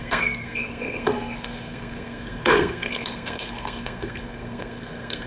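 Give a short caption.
Eggs frying in oil in a nonstick pan with a faint sizzle, broken by sharp clicks and knocks of eggshells cracked on the pan and a utensil tapping the pans.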